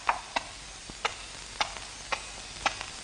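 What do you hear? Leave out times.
Slow footsteps on a hard floor.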